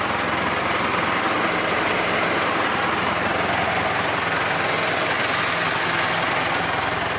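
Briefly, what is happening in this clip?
Valtra N141 tractor's SISU 4.9-litre four-cylinder diesel engine idling steadily.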